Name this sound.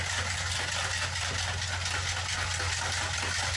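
shaker bottle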